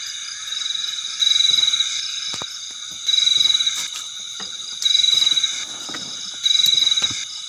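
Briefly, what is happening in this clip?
Crickets chirping: a steady high trill.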